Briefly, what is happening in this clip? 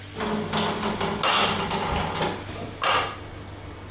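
Kitchen dishes and utensils being handled, clattering softly, with three sharp knocks.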